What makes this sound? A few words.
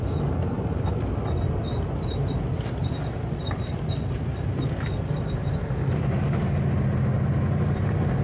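vehicle engine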